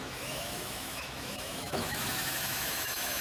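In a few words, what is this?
electric screwdriver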